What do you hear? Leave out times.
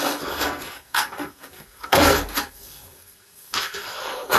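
Balsa model-aircraft wing parts being handled: several sharp wooden knocks and stretches of rubbing and scraping as a flap or aileron is worked off its pin hinges and set aside.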